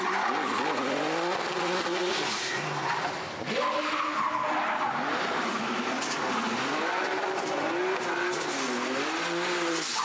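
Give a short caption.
Drift car's engine revving hard, rising and falling again and again, as the car slides sideways on spinning rear tyres. Loud tyre squeal and scrubbing run under it throughout.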